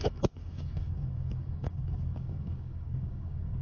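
A few sharp clicks and knocks from hands handling the scooter's parts in the first half second, and another click just before two seconds in, over a steady low hum.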